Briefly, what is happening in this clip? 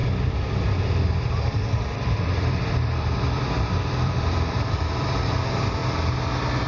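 Massey Ferguson 3085 tractor's roughly 100-horsepower six-cylinder diesel engine running hard under full load as it pulls a weight-transfer sled. The engine drone stays steady throughout.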